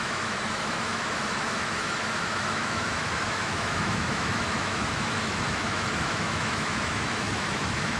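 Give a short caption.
Fully automatic macaroni production line running: loud, steady machine noise with a steady hum through it.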